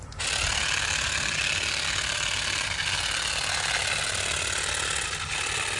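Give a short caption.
Parkside PGSA 4 A2 cordless grass and shrub shears running as they clip thuja foliage: a steady motor buzz whose pitch wavers.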